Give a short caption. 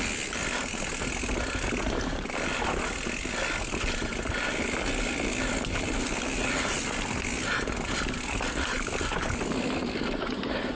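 Mountain bike riding down a rough, rocky singletrack trail: tyres crunching over dirt and rocks, with the bike rattling and many small knocks over a steady low rumble.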